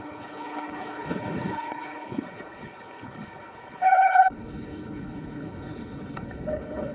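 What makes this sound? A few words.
train horn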